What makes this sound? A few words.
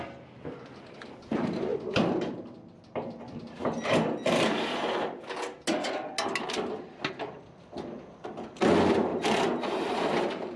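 scrap metal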